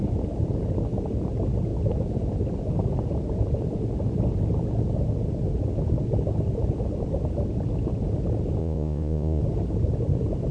Soundscapes > Nature
Small Creek Runs over Sand Bank
A gentle geophone recording of a small creek running over a tiny shore of small pebbles. Recorded using LOM Geophone Zoom F3 recorder